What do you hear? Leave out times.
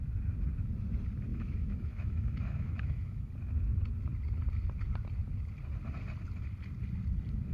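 Wind buffeting an action camera's microphone, a steady low rumble, with faint light splashing from a hooked sea bass thrashing at the surface as it is drawn into a landing net.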